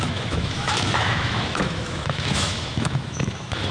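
Balls bouncing and thudding on a hardwood gym floor at irregular intervals, about one or two hits a second, echoing in a large gym hall, over steady background noise.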